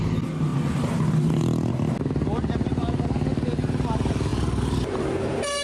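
A motor vehicle's engine running close by on the road, with an even, rapid pulsing, then a short horn toot near the end.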